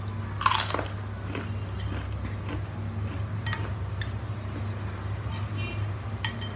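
A crunchy bite about half a second in, followed by chewing and several light clinks of a metal spoon against a ceramic bowl as food is scooped. A steady low hum runs underneath.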